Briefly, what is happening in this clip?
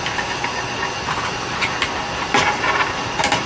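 Stainless steel perforated steamer basket of bean sprouts being lifted out of a pot of hot water: a steady hiss.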